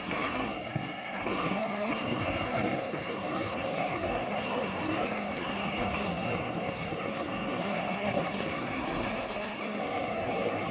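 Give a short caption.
Diesel engine of a Hitachi wheeled excavator running steadily while it digs, its note shifting a few times with the load, with other excavators working nearby.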